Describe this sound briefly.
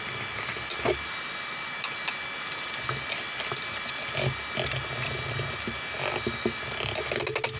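Small metal clinks and rattles of nuts being handled and threaded onto carriage bolts in a plywood box.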